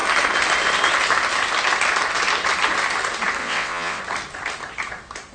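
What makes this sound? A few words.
applause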